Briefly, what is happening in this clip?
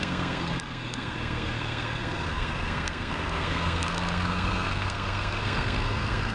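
Yamaha XTZ 250 Lander's single-cylinder four-stroke engine under way, its pitch rising and falling again and again as the throttle is opened and closed.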